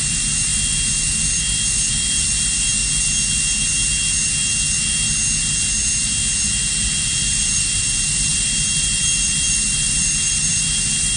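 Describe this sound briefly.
High-speed dental air-turbine handpiece running steadily with a high-pitched whine over a hiss of air, its bur cutting into a molar's cavity preparation.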